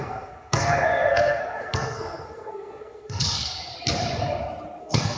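Basketball bouncing on a hardwood gym floor: about six separate thuds at irregular intervals, roughly one a second, each echoing in the hall.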